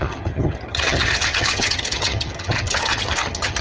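Small plastic snack packet crinkling as it is worked open by hand, with a low thump about two-thirds of the way through.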